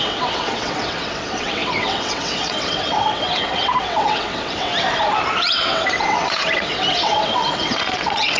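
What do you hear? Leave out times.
Wild birds chirping and calling: many short high chirps and sliding notes over a steady background hiss.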